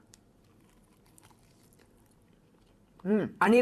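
A person quietly chewing a mouthful of boiled chicken, with a few faint soft mouth clicks. A man's voice comes in near the end.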